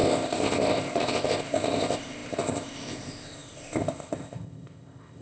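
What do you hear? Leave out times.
Electric hand mixer beating butter-and-powdered-sugar frosting in a bowl.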